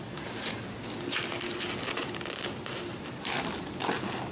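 Pages of a spiral-bound paper booklet being turned and handled: soft rustles and crinkles with scattered light clicks.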